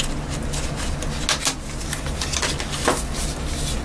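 Cardboard memory-kit box being peeled open and its inner packaging slid out by hand: light rustling broken by a few sharp clicks and snaps.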